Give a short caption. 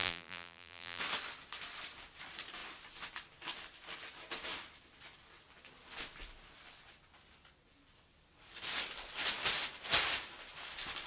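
Newspaper rustling and crinkling in irregular bursts as a Corgi puppy bites and tugs at the pages.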